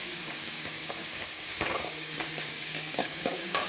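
Sliced onions and green chillies sizzling in hot oil in an aluminium kadai while a steel slotted ladle stirs them. There is a steady frying hiss, and the ladle clinks and scrapes against the pan a few times in the second half. The onions are being sautéed until they turn brownish.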